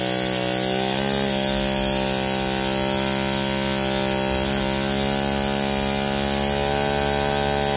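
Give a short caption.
Gasparin G24 CO2 model engine running and spinning a small plastic propeller, making a steady high buzz.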